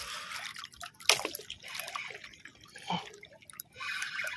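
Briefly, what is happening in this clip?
Water splashing and dripping close by.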